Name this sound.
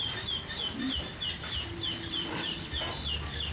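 animal chirping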